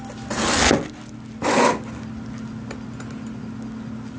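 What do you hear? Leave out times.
Chef's knife cutting a peeled watermelon on a plastic cutting board.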